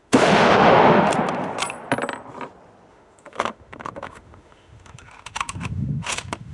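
A single shot from a Springfield 1903A3 rifle in .30-06, its report echoing away over about a second and a half. Then come sharp metallic clicks and a brief light ring as the bolt is worked and the spent case comes out, and more clacks of the bolt a few seconds later as the next round is single-loaded.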